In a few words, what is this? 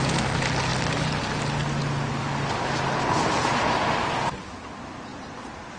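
van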